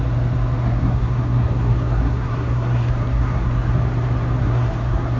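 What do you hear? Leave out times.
A steady low hum, like a running motor or fan.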